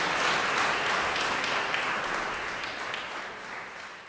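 Concert-hall audience applauding, a dense patter of many hands clapping that gradually fades away.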